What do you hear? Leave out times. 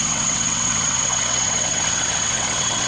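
Align T-Rex 800 radio-controlled helicopter flying and hovering low, its rotors and drive giving a steady high-pitched whine over a low hum.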